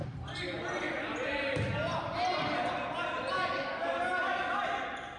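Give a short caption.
Players and spectators shouting and cheering through a volleyball rally, with the ball being hit and bouncing off the hard floor now and then, echoing in a large gymnasium.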